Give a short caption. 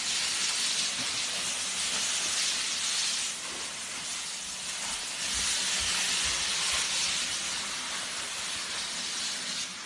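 Cardboard box being pushed and sliding across the floor.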